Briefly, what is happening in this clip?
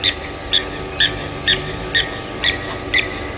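Blacksmith lapwing calling.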